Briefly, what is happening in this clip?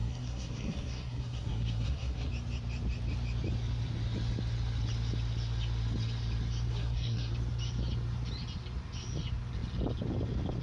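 Diesel engine of earth-moving machinery running steadily at a low pitch.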